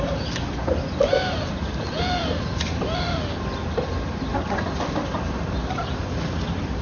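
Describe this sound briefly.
Chickens clucking softly, with short high chirps scattered through and a faint steady low hum underneath.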